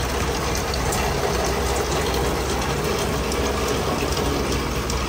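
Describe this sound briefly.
Steady rain falling, with a low hum from running fans underneath and faint scattered ticks of drops.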